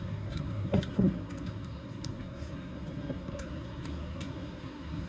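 Wet chewing and squishing of a beef burger patty being torn apart and eaten by hand, with scattered small clicks and two sharp knocks about a second in.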